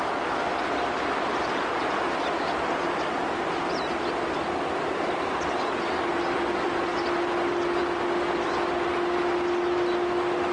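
Distant freight train hauled by an electric locomotive running past, a steady rolling noise; a steady hum joins about halfway through.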